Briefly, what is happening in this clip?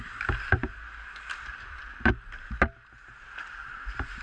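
Pickup ice hockey heard from a camera on the goalie's mask: skates scraping the ice and sharp clacks of sticks and puck over a steady hum, with low thumps as the mask moves.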